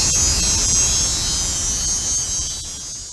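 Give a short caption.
Dense, steady chorus of tropical forest insects buzzing high, with short repeated chirping trills from a few insects a little lower in pitch.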